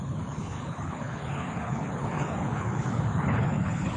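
Steady low rumble of a distant engine, growing slowly louder.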